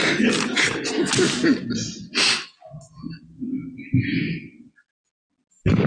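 Paper rustling and breathy sounds close to a lectern microphone, dying away about two and a half seconds in. About five and a half seconds in, a sudden low rumble of handling noise as the gooseneck microphone is gripped and moved.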